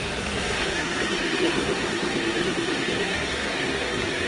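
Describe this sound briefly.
iRobot Roomba i1+ robot vacuum running on a tile floor: a steady whir from its vacuum motor and brushes, with a steady hum of a few pitches underneath.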